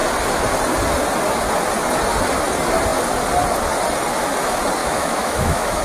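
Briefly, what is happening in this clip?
River rapids rushing steadily over rocks, with irregular low rumbles now and then.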